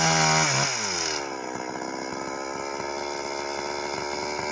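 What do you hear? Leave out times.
Two-stroke petrol chainsaw revving up and falling back over and over as it cuts through the branches of a felled tree, with a couple of longer stretches of steadier, quieter running.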